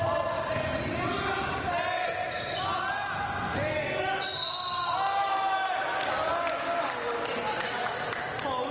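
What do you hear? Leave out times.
A basketball bouncing on a hardwood court during a game, with players' voices calling out, all echoing in a large sports hall.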